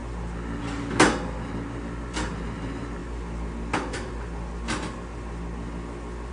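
Several light knocks and clinks of metal as a rag wipes the stainless-steel interior and wire racks of a cook-and-hold oven, the loudest about a second in.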